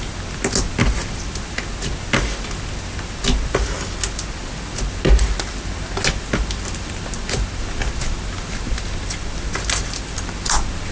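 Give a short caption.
Clear slime mixed with crushed eyeshadow powder being kneaded and folded by hand: irregular sticky clicks and pops as it is pressed and pulled apart, with quiet between them.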